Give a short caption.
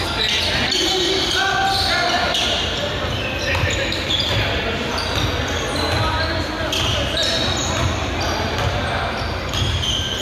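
A basketball bouncing and dribbling on a hardwood gym floor during play, with players' voices echoing in the large hall.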